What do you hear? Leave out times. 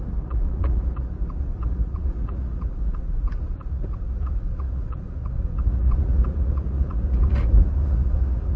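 Steady low road and engine rumble inside a moving car.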